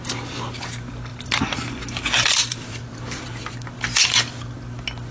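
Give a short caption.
Sharp metallic clicks and clacks of a cutaway Glock 19 pistol's slide and action being worked by hand, coming in small clusters.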